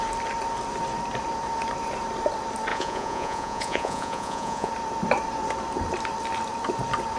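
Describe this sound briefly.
Close-miked eating sounds: quiet chewing and biting of meat, with scattered small clicks and taps, over a faint steady tone.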